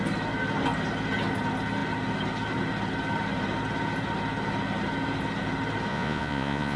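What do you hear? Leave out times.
John Deere 5055D tractor's three-cylinder diesel engine running at a steady speed, with a steady high whine over the engine note.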